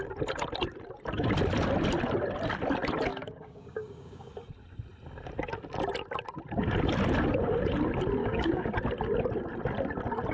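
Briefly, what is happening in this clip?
Scuba diver breathing through a regulator underwater.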